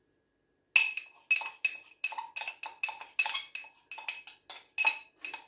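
A small drinking glass clinking about fifteen times in quick, uneven succession, each tap sharp with a short ringing tone, as it is knocked to empty sugar into the mixing bowl. The taps start about a second in and stop about five and a half seconds in.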